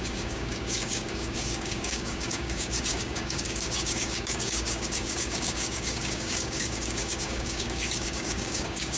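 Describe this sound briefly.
Irregular crackly rubbing and rustling of nitrile-gloved hands handling small parts, over a steady low hum.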